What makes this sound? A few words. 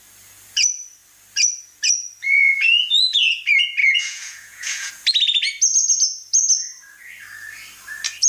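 bird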